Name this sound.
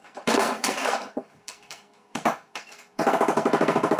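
power tool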